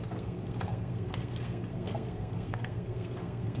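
Hands mixing raw mutton pieces in a bowl: irregular small wet clicks and squishes.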